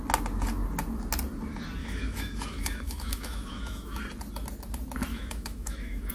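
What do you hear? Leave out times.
Irregular light clicks and taps of screws and a small screwdriver against a laptop's plastic and metal chassis as the battery screws are put back, over a low steady hum.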